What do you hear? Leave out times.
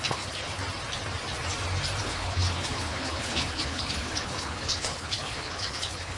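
Steady rain falling: an even hiss with many separate close drops splashing throughout.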